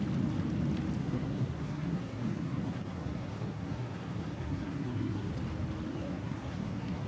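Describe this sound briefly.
A small boat moving across floodwater.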